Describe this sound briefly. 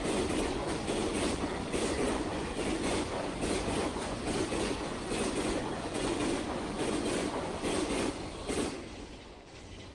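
Freight train of container wagons passing close at speed, its wheels clattering over the rail joints in a fast, steady rhythm.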